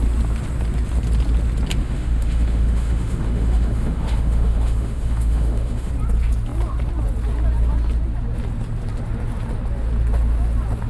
Train arrives at station, Tartu, Estonia